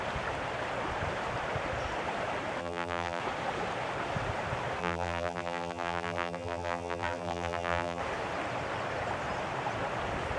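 Steady rush of moving water, even throughout with no distinct surges or breaks.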